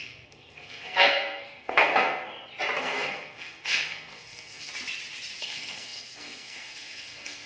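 A metal motorcycle mudguard is handled with a few knocks and scrapes, then rubbed by hand with 1500-grit sandpaper: a steady rasping rub over the metal from about four and a half seconds in.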